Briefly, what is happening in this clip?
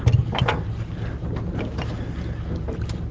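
A boat's outboard motor idling steadily, with a few short light knocks as a crab pot rope is hauled in by hand over the side.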